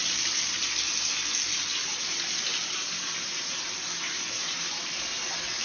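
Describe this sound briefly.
Water running steadily from a bathtub spout into the tub as it fills for a bath.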